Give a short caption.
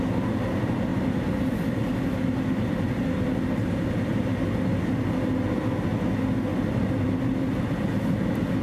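Amtrak passenger train running at speed, heard from inside a passenger car: a steady rumble of wheels on rail with an even mechanical hum, and a few faint clicks.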